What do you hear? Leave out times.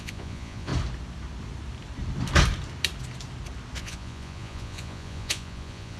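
Rubber bands being stretched over a watermelon and snapping against the rind: a few scattered snaps and clicks.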